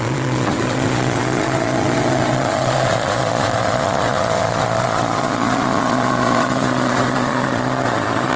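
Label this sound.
boat engine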